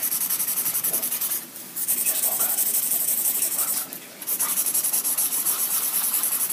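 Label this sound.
blending stump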